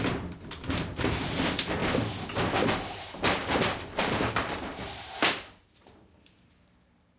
Opening and closing paper sliding door 01
Opening and closing paper sliding door.
door, japanese, paper, sliding